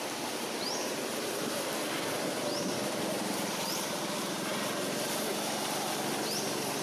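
Outdoor background noise, a steady hiss, with a short high chirp rising in pitch every second or two. A faint low hum comes in near the end.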